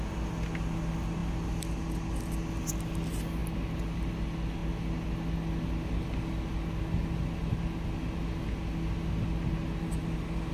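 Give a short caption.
Steady low mechanical hum of a running machine, an even drone with a few constant pitched tones.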